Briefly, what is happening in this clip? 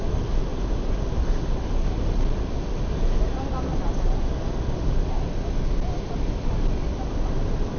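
Inside an R179 subway car in motion: loud, steady rumble of the train's wheels on the rails and its running gear, with no let-up.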